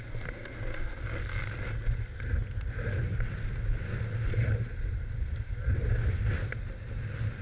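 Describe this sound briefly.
Wind buffeting a body-worn camera's microphone as its wearer slides down a groomed slope, with the hiss and scrape of edges over packed, icy snow that swells and fades through the turns.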